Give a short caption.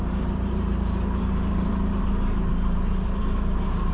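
Narrowboat engine running steadily as the boat passes close alongside, growing slowly louder.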